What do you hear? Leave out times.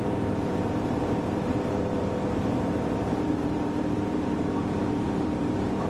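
Kitfox light aircraft's engine and propeller droning steadily in cruise, heard from inside the cockpit.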